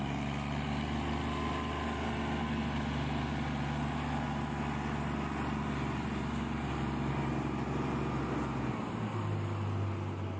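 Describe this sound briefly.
Diesel tractor engines running steadily and hard under heavy load while towing a loaded sugarcane trolley.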